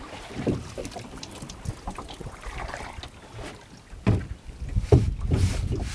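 Wind buffeting the microphone on a small open fishing boat, with irregular knocks and clatters of gear against the hull as a fyke-net line is hauled in by hand; the loudest knocks come about four and four and a half seconds in.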